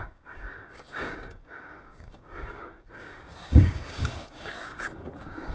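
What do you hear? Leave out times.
A few sharp knocks and thumps, with short rustling swishes between them.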